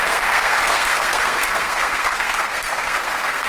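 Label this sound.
audience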